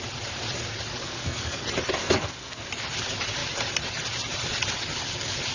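Diced pork sizzling and steaming in an open frying pan, a steady hiss, with a spatula stirring through it. There is a single louder clunk about two seconds in.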